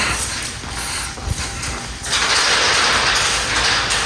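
Footsteps on a hard shop floor as people walk through a large workshop, with uneven room noise. A louder rush of noise comes about two and a half seconds in.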